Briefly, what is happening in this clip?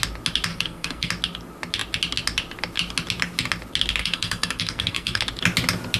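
Typing on a Neo Ergo split ergonomic mechanical keyboard in a plateless build with BSUN Kiki switches.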